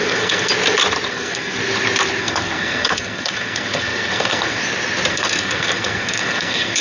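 Irregular clicks, knocks and light clanks of an extension ladder taking a man's weight as he climbs it with a heavy bucket of concrete hanging from his arm, with a faint steady high tone underneath.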